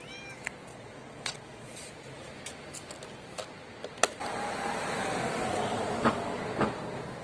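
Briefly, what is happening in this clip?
Stray cats at foil food trays: a few short meows and scattered small clicks of eating and trays on the paving.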